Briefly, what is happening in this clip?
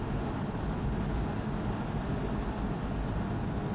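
Steady road and wind noise of a car driving at highway speed, a constant low rumble with an even rushing hiss.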